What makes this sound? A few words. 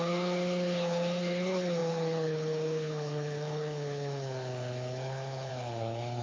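chainsaw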